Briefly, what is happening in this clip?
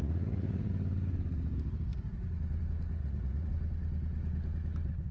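Motorcycle engine pulling away.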